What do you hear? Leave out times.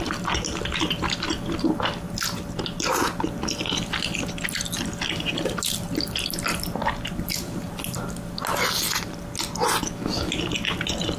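Close-miked mouth sounds of a person chewing soft, saucy wide-noodle cream pasta: wet chewing and lip smacks, with many irregular sharp clicks.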